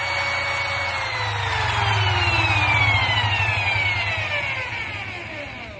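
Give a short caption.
Handheld electric drill boring a small pilot hole into wood.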